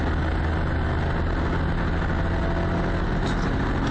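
A car driving along a road, heard from inside the cabin: steady engine and tyre noise with a low rumble.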